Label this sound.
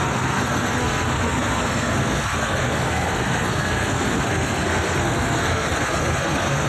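creek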